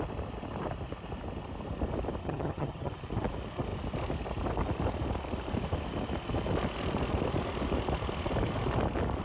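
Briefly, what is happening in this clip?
A motor vehicle's engine running while wind buffets the microphone, a loud, uneven rumble.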